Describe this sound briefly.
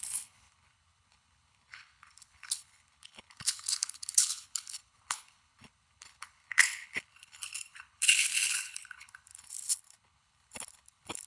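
Loose plastic beads clicking and rattling as they are handled and dropped onto slime in a glass bowl, with several louder clattering bursts as handfuls are poured.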